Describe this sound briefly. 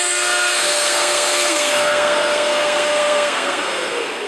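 Plunge router running at full speed, cutting a hinge recess through a template jig.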